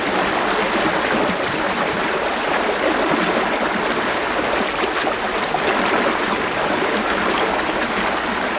Fish weir and boat roll, Lübbenau, Germany - Water cascading down the fish weir
The fish weir allows fish to move up and down levels in small jumps, although I did not see this happening. Small boats and canoes must be manhandled up and down by dragging over the rollers. I did not see this either.
Oberspreewald-Lausitz, Brandenburg, Deutschland, 29 August 2022